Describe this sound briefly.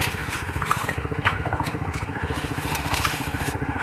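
A small engine runs steadily with a fast low putter, under short, scattered splashes and squelches of hands working through shallow muddy water.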